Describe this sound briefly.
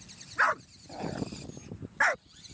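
Pit bull barking at a remote-control toy truck.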